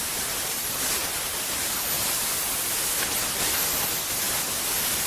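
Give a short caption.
Makita corded power drill running at full speed with a rotary attachment grinding into the wood of a staff, a loud harsh grinding noise.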